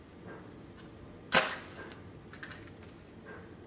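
A wooden match struck on a matchbox, one sharp scrape about one and a half seconds in with a brief hiss as it flares. A few fainter clicks come before and after it.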